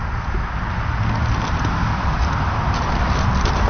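Footsteps crunching on gravel, a few faint scattered steps, over a steady low rumble on the microphone.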